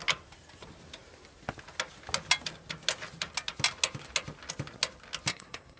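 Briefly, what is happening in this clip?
Irregular small clicks and taps of a metal conduit fitting being worked into a heat pump's sheet-metal wiring box by hand.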